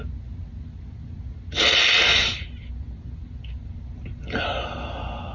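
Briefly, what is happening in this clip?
A man's breathing in a pause between sentences.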